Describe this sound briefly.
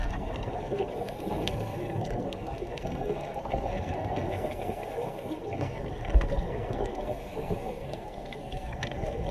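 Muffled underwater sound through a camera's waterproof housing: a steady rush of water and bubbling from scuba divers' breathing.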